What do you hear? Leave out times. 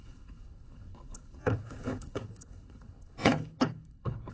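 Several sharp knocks and bumps of gear against a plastic fishing kayak as the angler handles his rod.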